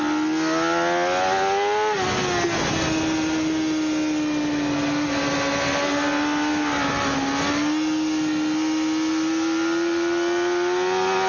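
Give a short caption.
BMW S1000RR's inline-four engine at high revs on track, with wind noise.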